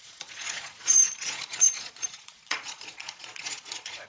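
Ribbed metal pencil roller turning on its spindle and rolling over resin-wet fibreglass mat to consolidate it, a fast ticking rattle with a few sharper clicks and a couple of short high squeaks.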